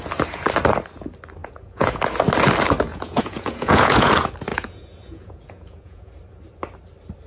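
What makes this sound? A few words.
plastic bag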